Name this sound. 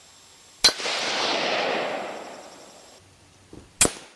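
gunshot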